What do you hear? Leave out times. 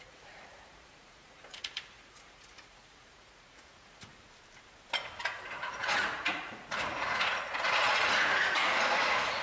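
Hydraulic floor jack being let down under the front lower control arm, the suspension settling with faint scattered clicks and ticks.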